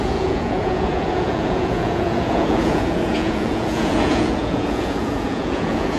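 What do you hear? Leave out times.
New York City subway train moving through the station, a loud, steady noise of wheels on rail.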